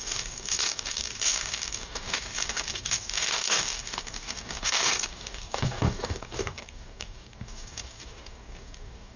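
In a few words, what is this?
plastic sleeve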